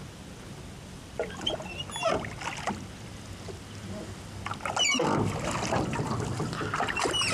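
Small fishing boat's motor running steadily at slow trolling speed, a low hum, with louder rushing bursts about one and a half seconds in and again from about four and a half seconds in.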